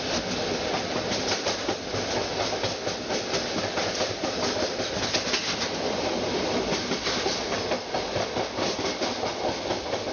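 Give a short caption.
Passenger train running on jointed track, heard from its rear cab: a steady rumble of wheels on rail with the clickety-clack of rail joints.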